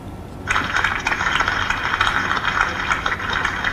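Audience applause, a dense crackle of many hand claps that starts suddenly under a second in and keeps going, sounding thin as it comes over a videoconference link.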